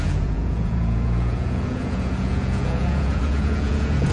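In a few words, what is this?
bus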